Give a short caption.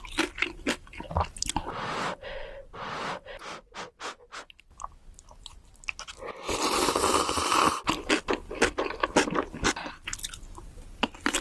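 Close-miked eating sounds.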